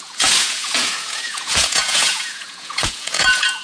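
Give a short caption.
A hand hoe chopping into an earth bank.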